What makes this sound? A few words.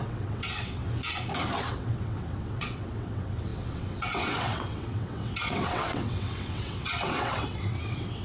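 cooking utensils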